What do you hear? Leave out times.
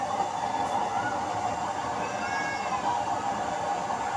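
Electric blower fan running with a steady hum, forcing air into a homemade used-oil burner stove that is burning with the flame lit.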